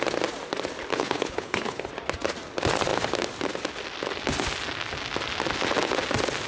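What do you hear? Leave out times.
Aerial fireworks display.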